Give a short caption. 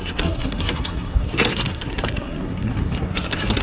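A bicycle ridden along city streets, heard from close to the bike: wind buffeting the microphone over a low tyre-and-road rumble, with frequent small clicks and rattles from the bike over the road surface.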